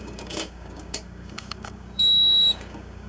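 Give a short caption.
Chubb Zonemaster 104 fire alarm control panel's internal buzzer beeping on a single high tone.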